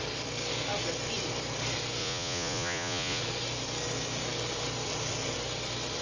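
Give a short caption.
Pneumatic drum sander running with a steady motor hum while small intarsia wood pieces are held against the spinning sanding sleeve. The hiss of sanding comes and goes several times as the pieces touch the drum and lift off.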